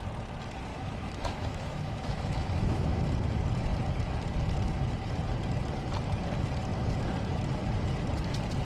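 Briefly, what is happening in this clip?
Wind rumbling on a GoPro's microphone while riding a road bicycle at about 13 to 15 mph, with tyre noise and a few sharp clicks.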